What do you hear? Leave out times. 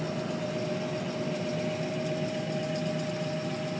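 John Deere 7530's six-cylinder diesel running steadily under working load, pulling and powering a Grimme potato harvester, heard from the tractor's cab.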